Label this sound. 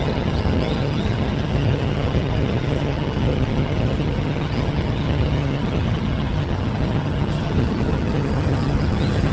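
traffic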